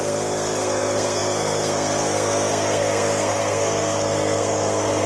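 Battery-powered sprayer running with its 12-volt electric pumps on: a steady electric hum under the hiss of the spray gun's nozzle throwing a fine mist.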